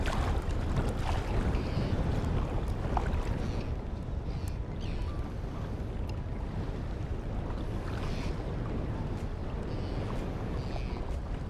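Wind buffeting the microphone over choppy open water, with small waves lapping close by.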